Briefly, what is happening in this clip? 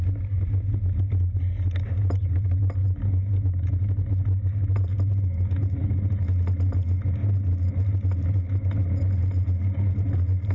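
Steady, muffled low rumble of road vibration and wind from a bicycle riding over wet pavement, picked up through a seat-post-mounted GoPro's sealed housing.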